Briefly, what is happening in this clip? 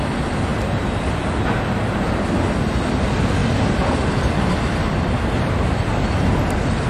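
Double-stack intermodal container cars of two freight trains rolling past on adjacent tracks: a steady rumble of steel wheels on rail.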